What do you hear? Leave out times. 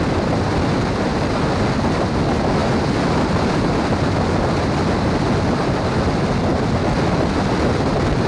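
Loud, steady wind rush and engine noise from a motorcycle cruising at highway speed, with wind buffeting the bike-mounted microphone.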